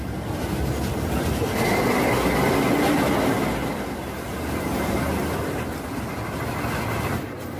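City bus running along the terminal's bus lane, its engine and tyre noise swelling about two seconds in with a faint steady high whine over it, then dropping off abruptly near the end.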